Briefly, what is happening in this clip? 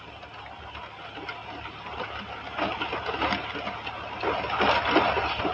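Heavy rain falling, heard as a dense patter of many small drop ticks.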